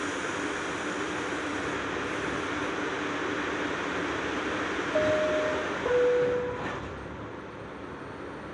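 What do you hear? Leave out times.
R62A subway car running through a tunnel, with a steady rumble and rail noise.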